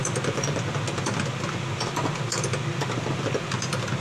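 Computer keyboard being typed on slowly: an irregular run of faint key clicks, one a little louder about two and a half seconds in.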